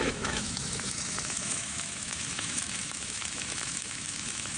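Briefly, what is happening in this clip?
Chopped goat intestine going into a large kadai of hot oil with shallots and sizzling loudly.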